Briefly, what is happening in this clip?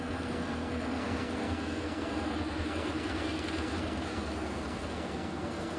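Diesel-electric freight locomotives G532, S303 and B74 passing close by with their engines running, a loud steady mix of engine tones that drift slowly in pitch over rolling wheel noise.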